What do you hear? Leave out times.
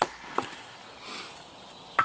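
Small axe splitting a log on a wooden chopping block.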